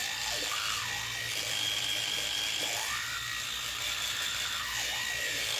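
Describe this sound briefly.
A sharp click.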